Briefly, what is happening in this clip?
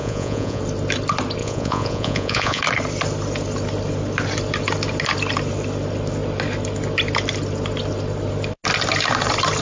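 Water trickling and dripping in irregular bursts of small crackly drops and bubbles, over a steady low hum.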